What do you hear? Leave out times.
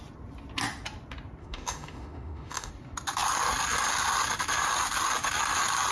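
A few scattered clicks and clinks.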